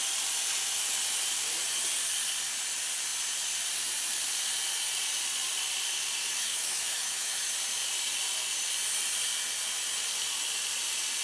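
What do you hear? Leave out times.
Corded electric hair clippers running steadily, cutting short hair on the back of the head over a comb.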